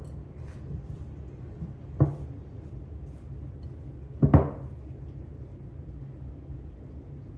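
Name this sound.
glass bowl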